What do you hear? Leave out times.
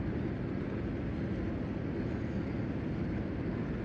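Steady low engine rumble of boat traffic on the harbour water.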